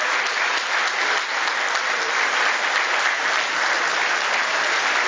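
A large audience applauding: many hands clapping in a dense, steady wash of sound.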